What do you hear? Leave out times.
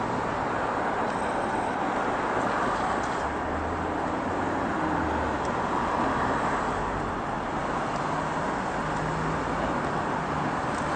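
Steady street traffic noise from passing cars.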